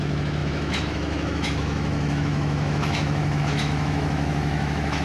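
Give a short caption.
Intercity passenger train rolling slowly past, its wheels clacking over the rail joints.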